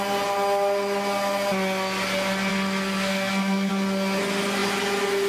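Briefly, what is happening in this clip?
Electric random orbital sander running steadily against the primed surface as it sands down filled low spots, a steady motor hum whose pitch shifts slightly a couple of times.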